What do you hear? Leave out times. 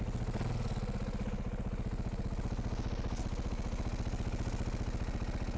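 KTM 450 dirt bike's single-cylinder four-stroke engine running at low revs inside a corrugated steel culvert.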